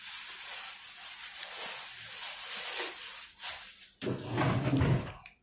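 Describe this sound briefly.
Steady rustling hiss of handling as a fishing rod and its cloth sleeve are moved about in the hands.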